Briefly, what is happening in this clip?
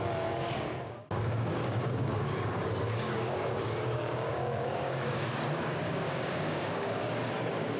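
Several semi-late model dirt-track race cars' V8 engines running together on the track, loud and steady with shifting pitch as they go around.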